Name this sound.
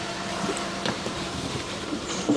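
handling noise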